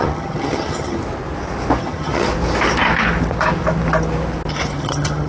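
Handling noise as a phone camera is picked up and carried. A sharp knock comes just after the start, then scattered light clicks and rustles from about one and a half to three and a half seconds in, over a low steady hum.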